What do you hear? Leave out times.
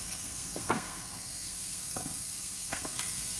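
Wooden pallet runners knocking and clacking against each other and the workbench as they are picked up, carried and laid down: about ten sharp knocks.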